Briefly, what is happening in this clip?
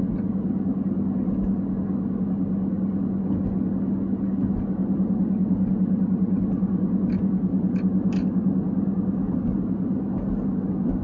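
Steady drone of a vehicle driving on a paved road, heard from inside the cab.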